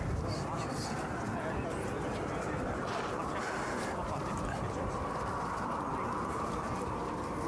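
Low outdoor background noise with faint distant voices, with no clear sound event.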